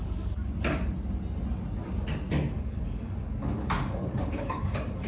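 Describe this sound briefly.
About half a dozen light knocks and clicks, spread unevenly, over a faint steady low rumble.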